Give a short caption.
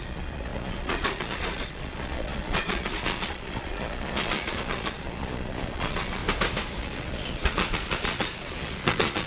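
Freight cars of a mixed manifest train rolling past close by: a steady rumble of steel wheels on rail with a repeated clickety-clack as the wheel trucks pass.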